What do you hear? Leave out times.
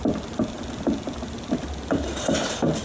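Slime mixture being stirred and worked in a clear plastic tub.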